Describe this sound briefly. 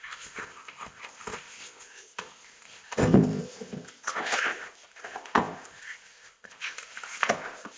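Cardboard boxes and packing materials being handled during an unboxing: irregular rustling, scraping and knocks.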